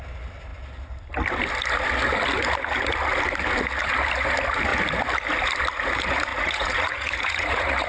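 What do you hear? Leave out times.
Lake water rushing and splashing over a towed ScubaBoard and its GoPro as it ploughs through the surface.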